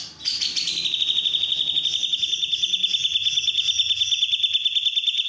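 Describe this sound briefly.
Lovebird's long ngekek.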